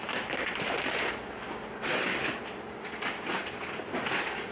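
Granular filter media (Chem-Sorb) poured from a plastic bag through a funnel into a filter tank: the granules hiss down into the tank with the bag crinkling, loudest in the first second or so, then a few shorter rustles of the bag.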